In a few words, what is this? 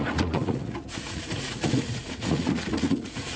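kitchen utensils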